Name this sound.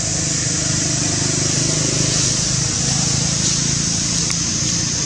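engine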